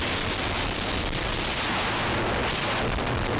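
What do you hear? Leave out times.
Formula Ford 1600 race car's Ford 1600 crossflow four-cylinder engine running hard at racing speed, loud and continuous, with heavy wind noise on the microphone.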